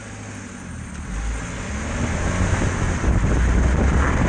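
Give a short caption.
Wind buffeting an outside-mounted camera's microphone, with tyre roar from a Vauxhall Corsa driving on a wet road.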